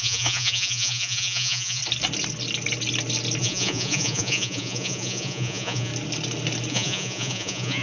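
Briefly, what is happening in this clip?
Chopped onions sizzling steadily in hot oil in a wok, with a metal spatula scraping and clicking against the pan as they are stirred.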